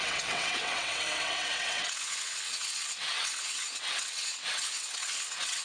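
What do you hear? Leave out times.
Power tool chasing a groove into a concrete wall: loud, continuous cutting noise.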